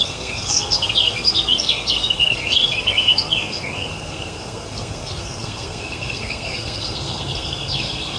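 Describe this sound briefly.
Small songbirds singing.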